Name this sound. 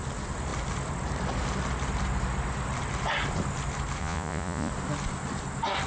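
yelp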